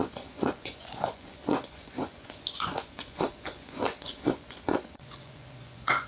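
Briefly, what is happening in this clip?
Close-up crunching as a person bites and chews a piece of dry 'Giant' (Исполин) eating chalk.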